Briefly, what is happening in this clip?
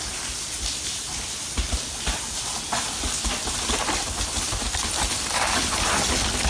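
Mountain bikes clattering over a rocky trail.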